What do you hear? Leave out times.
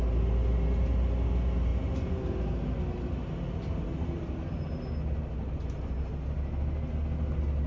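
Inside a moving NefAZ-5299 city bus: steady low engine and road rumble, the engine's pitch shifting as the bus changes speed.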